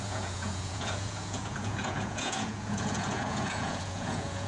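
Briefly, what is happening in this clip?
Komatsu PC200 hydraulic excavator's diesel engine running steadily while it works, with repeated loud clattering and scraping of broken asphalt chunks and soil as the bucket digs into the pile and dumps into the truck bed.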